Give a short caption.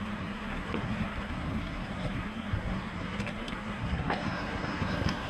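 A hand chisel cutting into hardwood.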